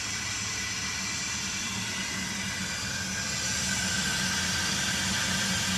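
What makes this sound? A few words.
boiler fan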